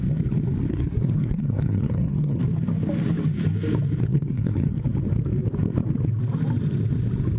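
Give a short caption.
Steady low underwater rumble heard through an underwater camera housing, with occasional bursts of scuba divers' exhaled bubbles from their regulators.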